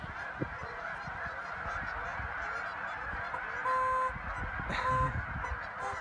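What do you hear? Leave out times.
A large flock of wild geese honking, with many calls overlapping into a continuous din as part of the flock takes flight.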